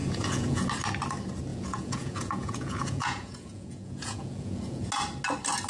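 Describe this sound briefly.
Light metallic clicks and clinks of USGI aluminium AR-15 magazine bodies and their steel springs being handled as the spring and follower are worked out.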